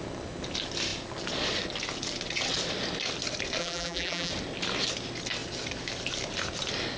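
Great Dane licking a small kitten: irregular wet smacks and laps of the tongue.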